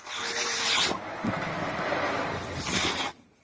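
Long breathy hissing and rubbing from a man's mouth pressed against a pit bull's muzzle in a close kiss, swelling twice: about half a second in and again near the end.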